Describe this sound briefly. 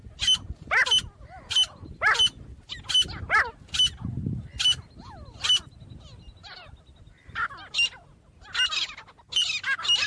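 Grey francolin (teetar) fighting call.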